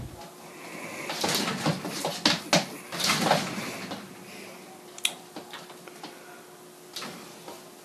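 A young goat's hooves clattering on a wooden floor and knocking against a mirrored sliding closet door as it rears and butts at its reflection. There is a flurry of knocks and taps about one and a half to three and a half seconds in, then a few single taps.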